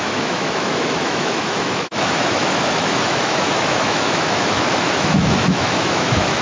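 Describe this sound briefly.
Swollen, flooding creek water rushing in a loud, steady noise.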